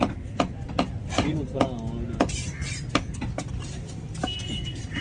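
Long heavy knife chopping a tuna loin into chunks on a wooden log block: an uneven run of sharp knocks, about two to three a second, as the blade cuts through the flesh and strikes the wood. Voices talk in the background.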